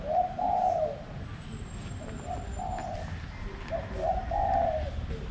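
A dove cooing: three phrases of several short, low notes.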